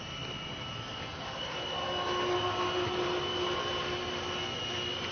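Steady hum of running machinery with a thin high whine, a lower hum joining in about one and a half seconds in.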